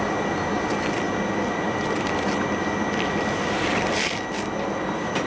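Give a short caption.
Approaching passenger train's wheels on the rails.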